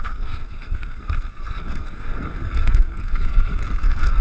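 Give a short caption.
Mountain bike rolling fast down a rocky trail, its frame and parts rattling with many small knocks over stones, under heavy wind buffeting on the action camera's microphone.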